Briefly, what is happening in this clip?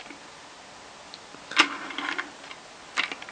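Plastic Plarail toy shinkansen cars handled and pushed by hand on a wooden tabletop: irregular clicks, knocks and rattles of hard plastic body and wheels.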